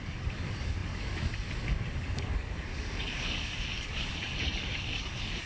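Wind buffeting the microphone aboard a racing sailing yacht under sail, with the hiss and rush of the sea along the hull. The low wind rumble drops away near the end while the hiss continues.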